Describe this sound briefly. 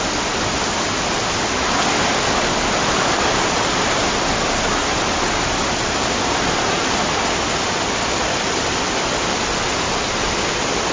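Heavy rain pouring steadily on trees and foliage, with strong wind in the trees; the noise swells a few times as gusts come through.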